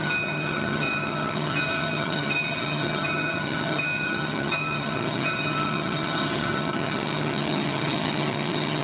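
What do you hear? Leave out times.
Train noise in an electrified rail yard: a dense, steady rumble.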